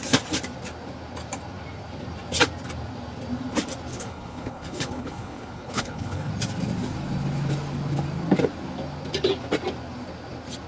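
Foil-wrapped packets, a cardboard box and sheets of paper being handled: scattered sharp crinkles and rustles. A low steady hum swells for about two seconds past the middle.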